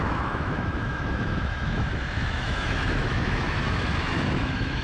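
Wind buffeting the microphone on a moving motorcycle, over the motorcycle's engine running steadily, with a faint steady high whine.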